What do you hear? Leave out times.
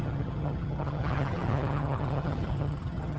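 Motorcycle ridden at speed: steady wind noise buffeting the microphone over the low rumble of the engine and road.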